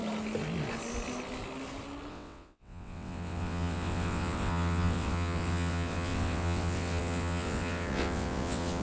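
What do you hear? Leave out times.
Steady road and traffic noise while riding a mountain bike along city streets.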